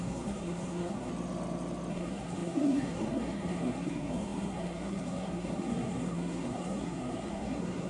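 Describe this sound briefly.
Fidget spinner being flicked and spun by hand on a wooden table.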